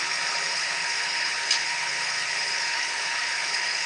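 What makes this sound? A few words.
stepper motor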